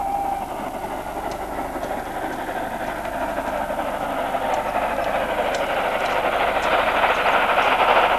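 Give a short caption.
LB&SCR E1 0-6-0 tank steam locomotive working hard in the distance.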